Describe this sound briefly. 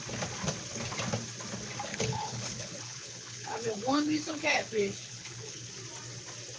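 Cornmeal-breaded catfish and green tomato slices frying in hot grease in two pans, a steady sizzle that eases a little over the half-minute.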